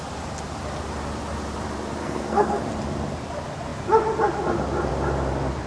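A dog barking in short yips: once about two seconds in, then several in quick succession about three and a half seconds in, over a steady low hum.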